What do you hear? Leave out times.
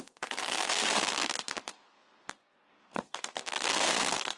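Firecrackers going off inside a hollow carved pumpkin.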